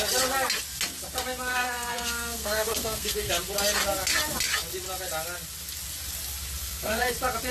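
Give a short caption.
Metal spatula stirring and scraping chopped garlic, onion and ginger sautéing in hot oil in a steel wok: a steady sizzle with frequent sharp clicks and scrapes of metal on the pan. Pitched, voice-like background sounds come and go a few times.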